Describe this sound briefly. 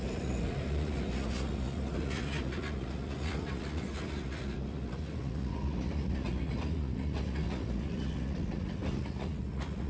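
Freight train rolling past at close range: a heavy low rumble with steel wheels clacking over the rail joints.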